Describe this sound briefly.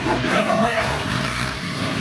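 A man talking, with the words not made out, over the running engines of motocross dirt bikes on the track.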